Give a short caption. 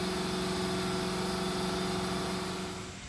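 Cristanini decontamination spraying equipment running with a steady mechanical hum.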